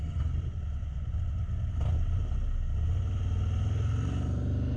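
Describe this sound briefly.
Harley-Davidson Dyna V-twin idling with a few short throttle blips.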